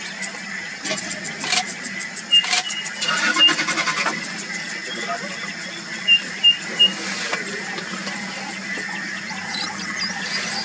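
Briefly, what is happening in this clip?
Birds calling in the open.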